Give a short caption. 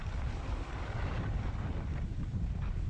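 Wind buffeting a GoPro action camera's microphone during a downhill ski run, a steady low rumble, with the hiss and scrape of skis sliding over packed, tracked snow that grows louder in stretches.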